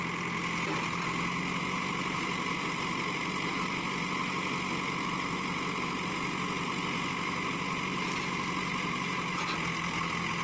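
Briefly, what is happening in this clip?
JCB backhoe loader's diesel engine running steadily while the backhoe arm works at a tree's base, its note shifting slightly up and down with the load.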